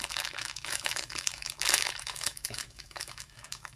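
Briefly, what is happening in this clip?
Crinkling and tearing of a small plastic toy wrapper being opened by hand.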